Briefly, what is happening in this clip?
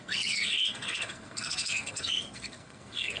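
A flock of budgerigars and cockatiels at a seed tray, chirping and chattering in repeated bursts of high calls, with some wing flapping.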